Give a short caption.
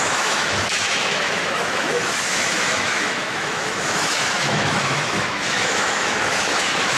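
Ice hockey game in a rink: shouting voices over a steady din, with scattered knocks of sticks, puck and skates on the ice and boards.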